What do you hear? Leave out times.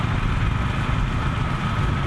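Tractor engines running steadily under load. First comes a pair of Bukh 403 tractors coupled in tandem pulling a plough.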